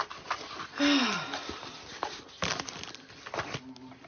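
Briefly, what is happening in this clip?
Packaging crinkling and rustling as a parcel is handled and unwrapped, in a series of short crackles.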